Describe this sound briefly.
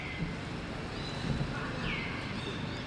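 Short high-pitched animal calls, each sliding down in pitch, repeated several times and mostly in quick pairs, over a steady low background noise.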